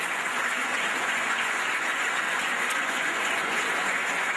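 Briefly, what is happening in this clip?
Many people applauding steadily: a chamber full of legislators clapping at once.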